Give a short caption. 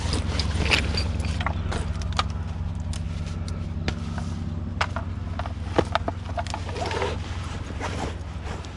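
Scattered clicks and knocks of hard objects being handled and set down on concrete, over a steady low mechanical hum.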